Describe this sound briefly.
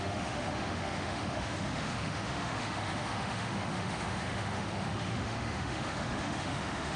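Tank cars of a freight train rolling past at close range: a steady rumble and clatter of steel wheels on the rails.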